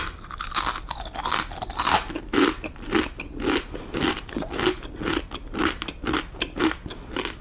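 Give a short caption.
Close-up crunchy chewing of a crisp baked cheese cracker set with kaki no tane rice crackers.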